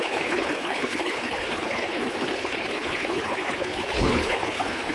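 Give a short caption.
Steady rush of a stream running into a rock pool, with a few soft low thumps as a person climbs down off the rock and wades into the cold water.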